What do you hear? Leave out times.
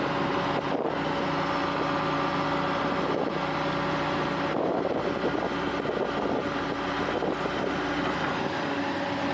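Large Caterpillar tracked excavator's diesel engine and hydraulics running steadily while it digs, with scattered knocks and clanks from the bucket working in the mud.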